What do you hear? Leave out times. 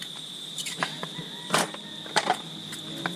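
Sharp metallic clinks and knocks of parts being handled on a stripped motorcycle engine crankcase.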